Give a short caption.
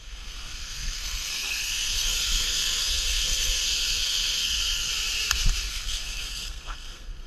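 Zip-line trolley pulleys running along a steel cable, a high whirring whine.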